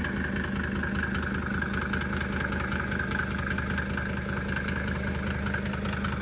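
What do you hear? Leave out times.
1992 Mercedes-Benz 300D turbo diesel engine idling steadily, growing gradually louder.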